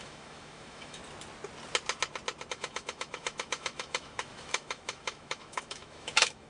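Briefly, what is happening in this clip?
Small metal clicks and clinks from hand work on a bicycle rear wheel's hub and sprocket.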